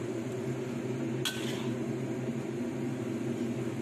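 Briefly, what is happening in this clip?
A cooking utensil knocking and scraping against a pan while noodles are stir-fried and tossed.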